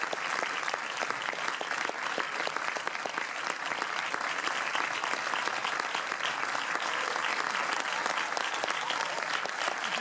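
Audience applauding steadily: a dense mass of many hand claps.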